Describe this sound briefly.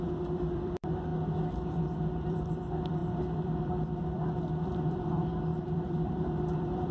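Steady cabin hum of an Airbus A319 taxiing with its jet engines at idle: a low drone with a few steady tones.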